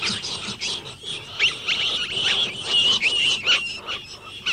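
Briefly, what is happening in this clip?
Many rats squeaking together: a dense, overlapping chatter of short, high squeaks.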